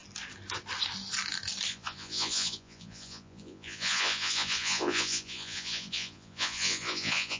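Adidas Predator Accuracy goalkeeper gloves being bent and flexed by hand: the latex palm and the knit backhand, with its rubber grip studs, scuff and rustle in irregular bursts. A sharp click comes near the end.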